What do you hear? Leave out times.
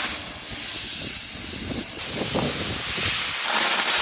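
Air arc (carbon arc) gouging on the steel edge of an excavator bucket: a loud, steady hiss and crackle of the compressed-air jet blowing molten steel out of the arc as the bolts and welds are cut away.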